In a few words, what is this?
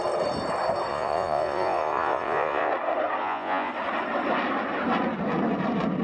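jet engine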